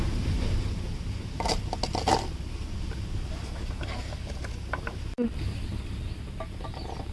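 Light knocks and clatter of chopped apple and carrot pieces dropping into a stainless-steel mixer-grinder jar: a cluster about one and a half seconds in and a few more later, over a steady low hum.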